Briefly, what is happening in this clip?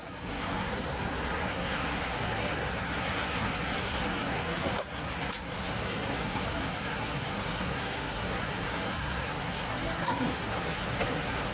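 A truck engine running steadily at low speed.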